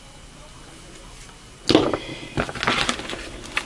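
Washi tape rolls being handled over a plastic bin: one sharp knock with a brief high ringing about halfway through, then a quick run of clicks and light rustles as the rolls are sorted.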